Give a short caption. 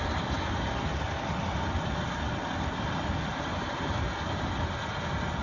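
A Standard Corporation combine harvester mounted on a John Deere tractor runs steadily as it cuts and threshes rice paddy.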